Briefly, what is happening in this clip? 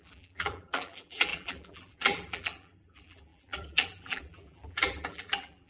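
A small ratchet spanner clicking in short bursts of a few quick strokes, over and over, as screws at the fan of a Worcester Bosch Greenstar 12i combi boiler are worked during a replacement of the faulty fan.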